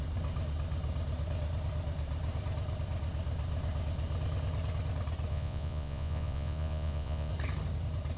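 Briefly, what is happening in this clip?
Harley-Davidson Softail Deluxe V-twin engine running steadily through Vance & Hines slip-on mufflers, holding an even engine speed without revving, with a few short clicks along the way.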